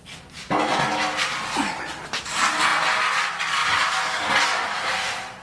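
Welded steel aquarium stand frame dragged across a concrete floor: a long, loud metal-on-concrete scrape with a metallic ring. It starts suddenly about half a second in and fades out near the end.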